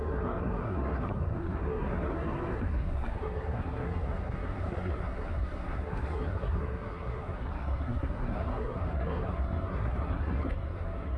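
Steady road noise of a car driving at highway speed: an even, low rumble of tyres and wind.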